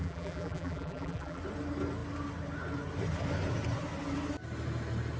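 Engine running and road noise heard from inside a moving vehicle's cab, a steady low rumble. The sound changes abruptly about four and a half seconds in, as at a cut.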